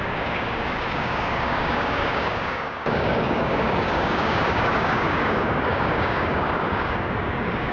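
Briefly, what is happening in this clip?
Airbus A321 jet airliner on approach and landing, its engines giving a steady rushing noise with faint whining tones that slide slowly down in pitch as it passes.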